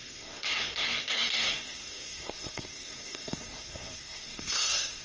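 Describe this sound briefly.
A metal spoon beating eggs in a stainless steel bowl.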